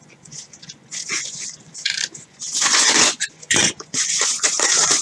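Padded kraft envelope and plastic mailer crinkling and rustling as they are handled, with a few sharper crunches about two and a half seconds in.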